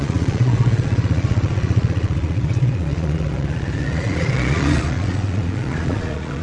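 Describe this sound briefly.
Motorcycle engine running with a fast, even putter.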